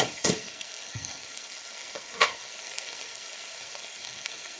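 Slotted spoon scraping and knocking against a cooking pot while rice is spread over the biryani: a quick run of strokes at the start, then single knocks about a second and two and a half seconds in. After that only a faint steady hiss.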